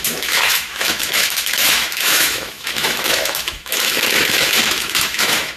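Gift tissue paper crinkling and rustling in repeated handfuls as a present is unwrapped, loudest about four to five seconds in.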